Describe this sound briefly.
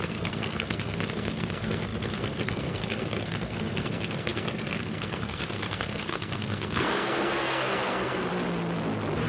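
Drag racing car engines running loudly at the starting line.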